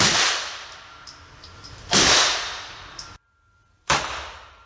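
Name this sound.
pistol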